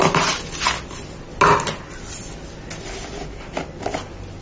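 Plastic bead jars being handled: a screw lid closed onto a jar with light clicks and taps, and one sharp knock about one and a half seconds in.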